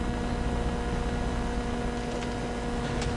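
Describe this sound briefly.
Steady electrical mains hum picked up through the sound system.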